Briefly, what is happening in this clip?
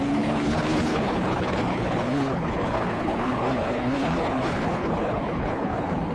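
2008 Yamaha YZ250F's 250cc four-stroke single-cylinder engine at race pace, revving up and dropping back over and over as the rider works the throttle and shifts.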